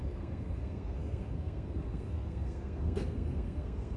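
Steady low rumble of outdoor background noise, from wind and road traffic, with no clear single event.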